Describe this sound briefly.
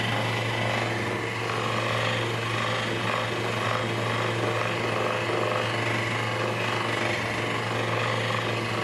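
Handheld percussion massage gun running steadily, its head hammering against a person's back.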